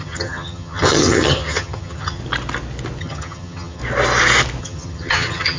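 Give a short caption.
Close-miked chewing and sipping of bakso, Indonesian meatball soup with noodles, eaten from a wooden spoon.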